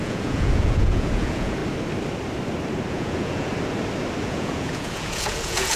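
Steady rushing outdoor noise. About five seconds in, dry brushwood twigs rustle and crackle as a bundle is handled, with a short wavering call over them.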